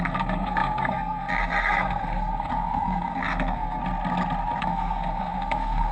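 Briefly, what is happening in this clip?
Water rushing and spray hissing off a foiling sailboat at speed, with a few sharp knocks.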